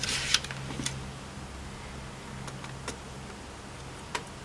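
Light handling rustle, then a few scattered small clicks as a screwdriver is tried against the screws of a plastic push-button wall telephone, over a steady faint low hum.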